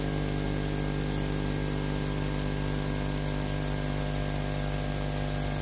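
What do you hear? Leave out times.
A low, steady electrical hum with many fixed tones and a faint hiss over it, unchanging, with no other sound: the background noise of a silent film's soundtrack.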